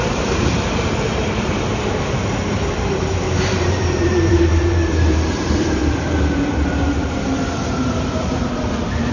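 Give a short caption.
Seibu 2000-series electric train running.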